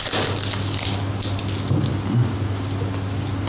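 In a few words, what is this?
foil wrapper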